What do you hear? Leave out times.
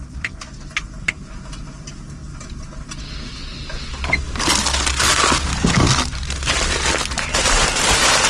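Food being handled and cooked: crinkling and scattered clicks and knocks over a low steady hum.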